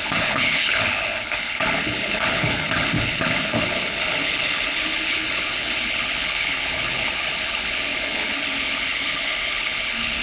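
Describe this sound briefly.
Sticker labeling machine running.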